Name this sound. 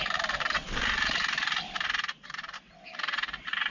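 animal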